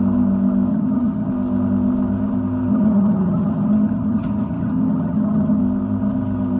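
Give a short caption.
Lobster boat's engine running steadily, a pitched drone that wavers slightly as pots are hauled.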